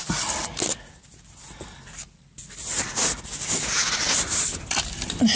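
Rustling and scraping of a caver and gear moving over loose sand in a tight tunnel, in irregular spells, with a short voice sound near the end.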